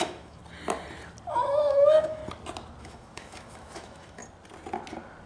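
A cardboard gift box being opened by hand and a ceramic mug pulled out of it: scattered rustles and light knocks of cardboard and mug. A short voiced exclamation comes about one and a half seconds in.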